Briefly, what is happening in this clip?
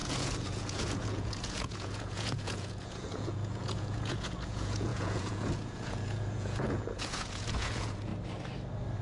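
Shrink-wrapped packs of plastic Powerade bottles being handled and stacked from a hand truck: irregular knocks and clatter with plastic wrap crinkling, over a steady low hum.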